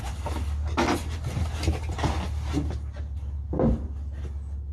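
Knocks and rubbing from objects being handled at ground level: a thump at the start, another about a second in, and the loudest near four seconds in, over a steady low hum.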